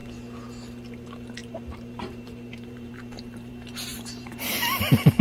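Small dogs chewing and crunching treats taken from a hand, faint with scattered soft clicks. About four and a half seconds in comes a quick run of four or five short low vocal sounds.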